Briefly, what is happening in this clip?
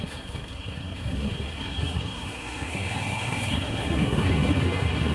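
Motor vehicle engine running at idle.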